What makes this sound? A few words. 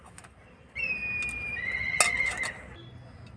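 mortar and pestle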